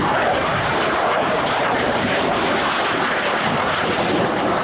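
Belgian Air Force F-16's turbofan engine, loud and steady jet noise as the fighter flies low past with its landing gear down.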